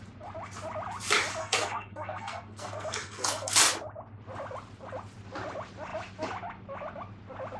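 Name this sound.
guinea pig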